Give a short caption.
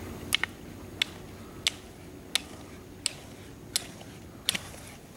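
Roller ski poles' metal tips striking asphalt.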